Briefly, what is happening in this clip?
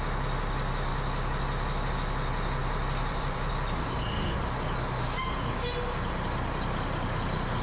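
1988 Mack CF fire truck's diesel engine idling steadily while it builds air pressure, with a few short air hisses and a click.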